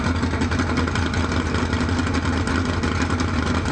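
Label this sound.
boat engine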